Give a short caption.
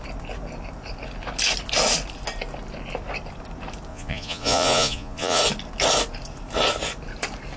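A person slurping spicy cold bibim-myeon noodles off chopsticks: a series of short, sharp slurps in clusters, with quieter chewing between them.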